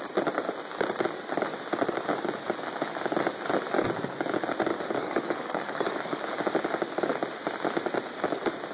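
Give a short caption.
Fireworks crackling.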